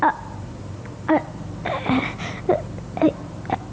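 A person crying in short sobs: about six brief, separate cries spread across a few seconds.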